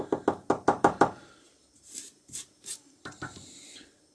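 A small metal lighter part being worked over with a thin steel pick, hand tool on metal: a quick run of about nine light taps in the first second and a half, then three short scrapes and a couple of clicks.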